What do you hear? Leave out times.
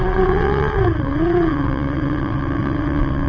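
Sigma 250cc motorcycle engine running under way on a muddy, rocky trail.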